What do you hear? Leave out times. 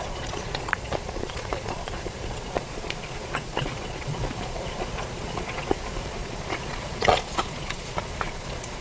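Close chewing of crispy fried chicken, ayam geprek: a steady run of small wet mouth clicks.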